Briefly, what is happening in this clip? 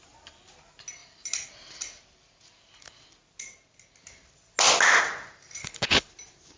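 Newspaper being handled and folded: soft rustles and small crinkles.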